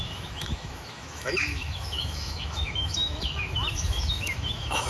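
Outdoor background of birds chirping, many short calls over a steady low rumble, with brief voices about one and a half seconds in and again near the end.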